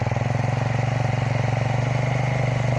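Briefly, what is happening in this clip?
Dirt bike engine running with the bike bogged in a muddy rut and being pushed.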